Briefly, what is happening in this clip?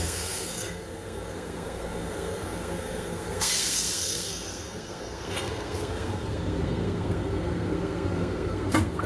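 Running noise of an LIRR M7 electric railcar heard inside its small restroom, with a few knocks and clicks.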